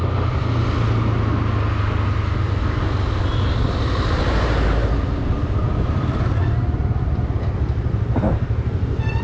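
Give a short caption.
Motorcycle engine running, with wind noise over the microphone.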